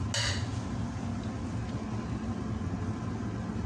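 A single sharp clink of a metal kitchen utensil, about a third of a second in, then a faint steady low hum of room noise.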